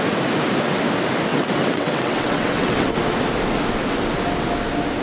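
Steady rushing of the St. Mary Falls waterfall pouring into a deep pool.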